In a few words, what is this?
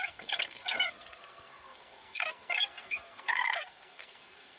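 spray can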